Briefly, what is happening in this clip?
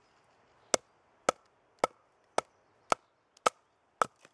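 A wooden baton striking the spine of a Knivsmed Strømeng leuku (Sámi large knife) to split a piece of wood by batoning.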